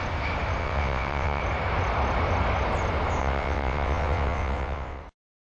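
Four-engined Boeing 747 jet airliner touching down and rolling out: steady jet engine noise with a deep rumble and a faint thin whine. It fades and cuts off suddenly about five seconds in.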